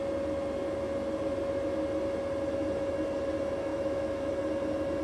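Cooling fans of a 5 kW SAKO hybrid solar inverter, 6-watt 12 V fans, running steadily at full speed: an even airy whir with a constant mid-pitched hum on top. The fans run at maximum speed all the time, whatever the inverter's temperature, for lack of any temperature-based speed control.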